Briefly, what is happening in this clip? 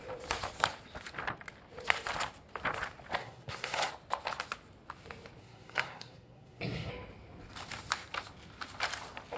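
Textbook pages being turned and flipped through by hand: irregular paper rustling and crinkling.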